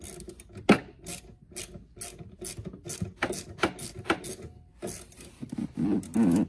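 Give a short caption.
Ratcheting wrench clicking in short runs, with pauses between them, as a rusty 13 mm nut is worked off a golf cart solenoid's top terminal post.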